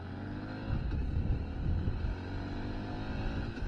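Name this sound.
motorcycle engine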